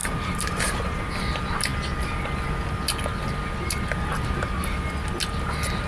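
Close-miked eating sounds: a person chewing a mouthful of rice and pork, with scattered sharp wet clicks and smacks, over a steady low hum.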